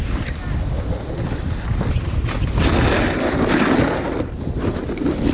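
Wind buffeting the microphone over the hiss and scrape of a snowboard sliding on groomed snow, with a louder scraping swell from about three to four and a half seconds in.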